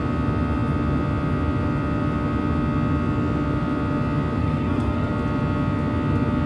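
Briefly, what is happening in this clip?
Airbus A321's CFM56 turbofan engines at climb thrust, heard inside the cabin over the wing.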